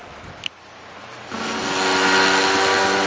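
Motor vehicle engine running close by: a steady, many-toned droning hum that comes in suddenly about one and a half seconds in and holds loud to the end.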